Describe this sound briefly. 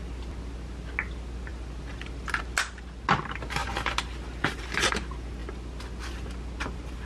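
Food-prep handling sounds: a spoon scraping and knocking against a plastic yogurt tub and a ceramic bowl, with scattered sharp clinks and taps.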